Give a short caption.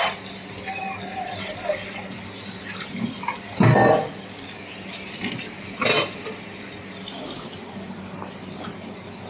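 Barista's work at a café counter: ceramic cups, saucers and metal tools clinking and knocking at irregular intervals, over a steady low hum.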